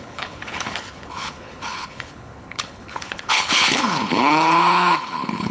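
A few light metal clinks, then a pneumatic impact wrench runs for about a second and a half, spinning a bearing puller's forcing screw down onto the wheel hub; its pitch dips, then rises to a steady note before it stops.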